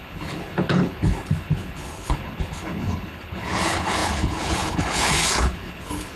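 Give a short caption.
A cardboard box being cut open and unpacked: a knife slicing along the top, cardboard flaps rubbing and knocking now and then with sharp knocks.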